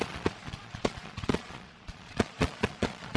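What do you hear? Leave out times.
Aerial fireworks shells bursting in quick, irregular succession.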